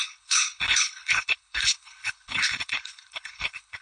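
Black fitting of a folding walking cane being twisted by hand: three sharp clicks about half a second apart, then a few faint ticks as it keeps turning.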